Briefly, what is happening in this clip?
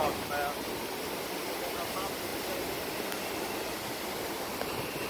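Wind buffeting the phone's microphone over a steady rush of river water.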